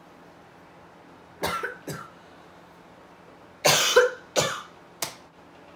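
A young woman coughing: two coughs a little under one and a half seconds in, then a louder fit of three coughs about three and a half seconds in, the first of them the loudest.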